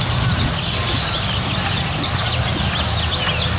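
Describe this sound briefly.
Horse cantering on arena sand, its hoofbeats faint, over a steady low rumble.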